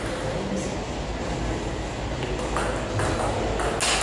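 Table tennis ball clicking off bats and the table as a point is played. After a quiet start with one faint click, the hits begin nearly three seconds in, and the loudest comes about four seconds in.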